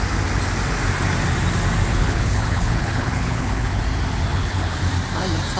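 Steady low rumble of road traffic, with no single vehicle standing out.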